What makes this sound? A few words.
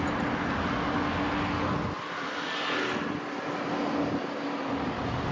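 tractor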